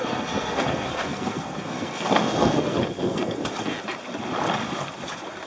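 Wind rushing over the microphone with sea noise on an open boat, a steady rush that swells louder about two seconds in.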